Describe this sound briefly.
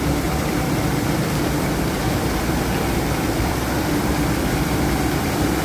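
Steady rush of a small artificial waterfall splashing onto rocks and into a shallow pool, with a low steady hum underneath.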